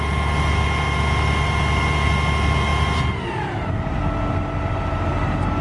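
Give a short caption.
Peterbilt 340 crane truck's diesel engine running at idle.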